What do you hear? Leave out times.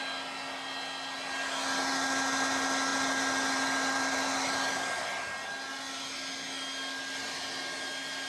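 Handheld hair dryer blowing steadily on wet hair: a rush of air over a steady motor hum.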